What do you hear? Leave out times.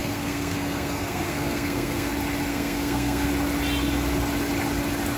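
Steady rush and splash of falling water from a garden water wall and dome fountains.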